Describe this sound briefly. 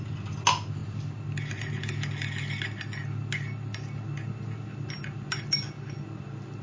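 A metal spoon clinking and scraping against a ceramic bowl as cubes of raw beef are stirred into a marinade, in irregular sharp clinks, over a steady low hum.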